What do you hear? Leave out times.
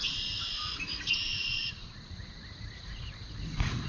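Outdoor pond ambience.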